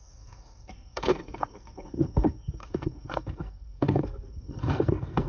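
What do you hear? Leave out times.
A steady high insect drone.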